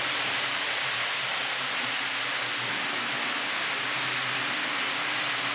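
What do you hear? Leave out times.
HO scale model trains running on layout track: a steady hissing rattle of wheels rolling on rail with a faint low hum underneath.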